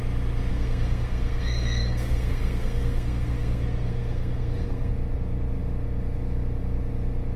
Dongshan Township, Yilan County - Local Train
from Luodong Station to Xinma Station, Zoom H4n+ Soundman OKM II
Dongshan Township, Yilan County, Taiwan